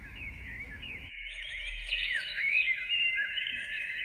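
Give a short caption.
A dense chorus of small birds chirping and twittering at once, many quick high chirps overlapping without a break.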